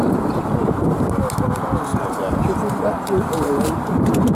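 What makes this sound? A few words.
voices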